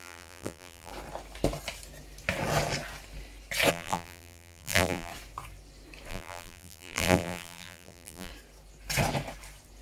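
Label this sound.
kitchen tongs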